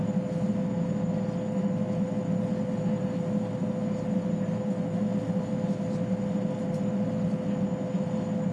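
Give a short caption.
Boeing Jetfoil's gas-turbine waterjet propulsion heard inside the passenger cabin: a loud, steady drone with a constant mid-pitched whine running over it.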